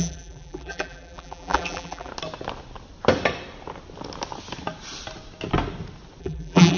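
Steel pry bars knocking and clinking against the cast housing of a John Deere 2010 tractor as it is worked up off its dowels: a string of sharp metal knocks, the loudest near the end.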